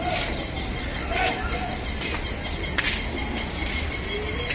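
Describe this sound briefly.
Outdoor ambience: a steady high-pitched insect chorus.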